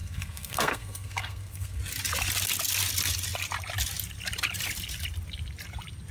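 A hand digging into a waterlogged mud crab burrow: wet mud squelching and sloshing, with scattered clicks and a sharp click about half a second in.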